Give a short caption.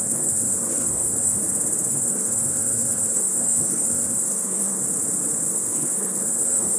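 Intense chorus of cicadas: one steady, high-pitched drone that runs on without a break.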